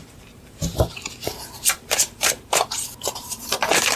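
Tarot deck being shuffled by hand: a quick, irregular run of light card clicks and swishes, starting about a second in.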